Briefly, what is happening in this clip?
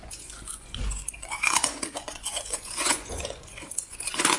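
A person biting and chewing hard ice, a rapid run of crisp crunches and cracks.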